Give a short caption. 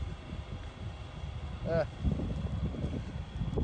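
Hands rustling and patting in dry grass close to the microphone, an irregular run of soft crackles and knocks over a low rumble.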